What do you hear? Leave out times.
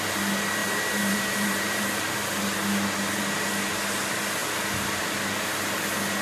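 Bona rotary floor sanding machine running with a 220-grit Red Heat screen, cutting back a cured floor coating to key it for the next coat, together with its dust-extraction vacuum.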